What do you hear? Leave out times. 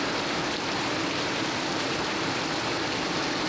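Steady rain falling, an even, dense hiss.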